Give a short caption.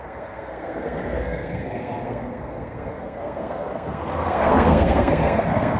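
A motor vehicle passing by on the street.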